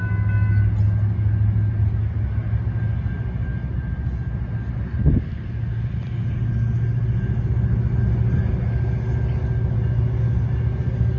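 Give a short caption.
A steady low rumble from the approaching train, between horn blasts.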